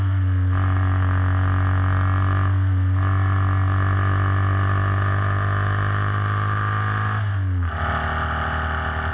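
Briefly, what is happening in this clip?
Formula Vee racing car's air-cooled Volkswagen flat-four engine at full throttle, heard onboard.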